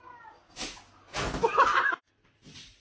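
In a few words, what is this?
laughter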